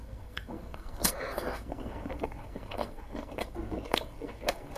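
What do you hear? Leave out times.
A person chewing a mouthful of puri soaked in chicken curry, close to the microphone.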